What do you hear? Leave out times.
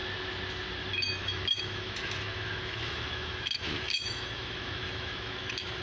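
Steel and brass parts of a Kawasaki NV270 hydraulic main pump clinking and ringing as they are handled and fitted together: the cylinder block, retainer plate and spherical bush. There are about half a dozen sharp metal clinks, some with a brief ring, over a steady background hum.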